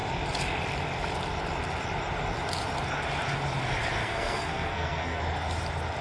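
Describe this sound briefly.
Weeds and grass being pulled up by hand from dry, stony soil: scattered short rustles and snaps of stems throughout, over a steady low background rumble.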